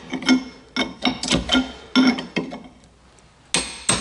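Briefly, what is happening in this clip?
Hammer striking a steel round punch to chip and drive the stuck, epoxied stub of an old wooden handle out of a hewing hatchet's eye. The strikes are sharp and metallic with a brief ring, and come in quick runs of several blows with short pauses between.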